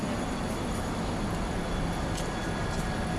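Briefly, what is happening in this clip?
A train at a station platform.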